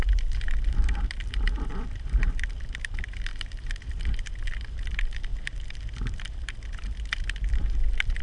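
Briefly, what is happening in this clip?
Underwater noise picked up through a camera housing on a speargun as the diver swims: a low rumble of water moving past.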